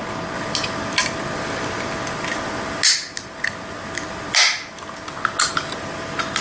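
Aluminium energy-drink can being opened by its ring-pull: a few light taps on the tab, then two sharp cracks about a second and a half apart, each with a short hiss of escaping gas, followed by a few small clicks.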